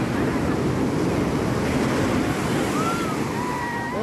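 Sea surf breaking and washing up the shore in a steady rush, swelling to its loudest about halfway through.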